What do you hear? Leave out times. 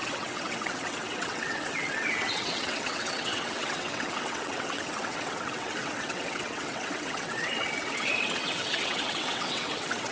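Steady hiss-like rushing noise.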